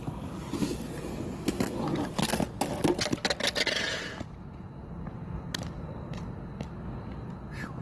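Surfskate on Carver CX trucks rolling over a concrete bowl, then a quick run of sharp clacks and scrapes about one and a half to three and a half seconds in as the rider comes off and the board clatters on the concrete. After that there is only a low rumble and a few scattered clicks.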